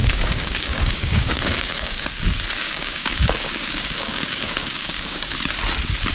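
Mackerel sizzling and crackling on a charcoal barbecue grill: a steady hiss dotted with many small pops. A few dull low thumps sound under it.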